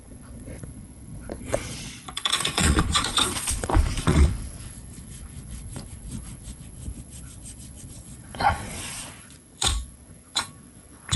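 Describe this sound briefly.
Wire door of a plastic pet carrier rattling against its frame, with its latch clicking, in two bouts of clatter as the door is opened and later shut.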